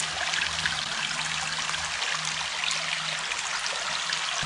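Creek water flowing and trickling, faint and steady.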